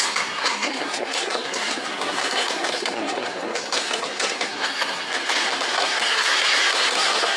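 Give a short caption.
A train passing along the track, its wheels clicking rapidly over rail joints and points.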